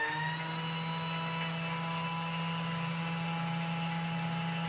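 Thermomix TM5 running at top speed (speed 10), its blades milling granulated sugar into icing sugar. The motor finishes spinning up with a rising whine and settles about half a second in to a steady whine over the hiss of the sugar in the bowl.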